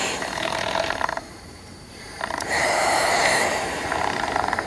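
Tefal Aquaspeed steam iron hissing out steam as it presses a quilt block's seams open, in two bursts with a short pause about one and a half seconds in.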